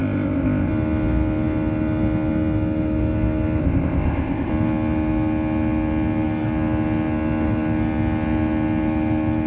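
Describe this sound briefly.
A Boeing 737-800's CFM56 turbofan engine at takeoff thrust, heard from inside the cabin right beside it: a loud, steady drone with strong humming tones over a rushing rumble.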